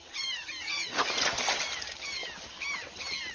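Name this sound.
bird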